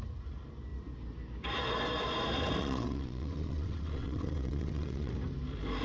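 Off-road pickup's engine running at a standstill, a steady low rumble. A higher steady whine cuts in abruptly for about a second and a half a little after the start, and again near the end.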